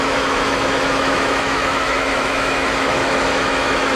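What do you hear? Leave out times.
Handheld hair dryer running steadily, blowing a steady whooshing noise with a low hum, as it dries a small wet dog.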